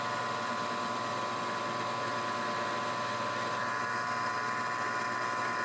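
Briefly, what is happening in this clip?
Milling machine with an end mill cutting steel, taking a facing cut: a steady machine whine made of many tones. A higher whine drops out and comes back a few times.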